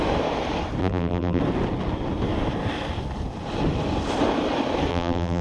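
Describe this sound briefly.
Wind buffeting the microphone mixed with a snowboard's base and edges rushing and scraping over packed snow during a fast run.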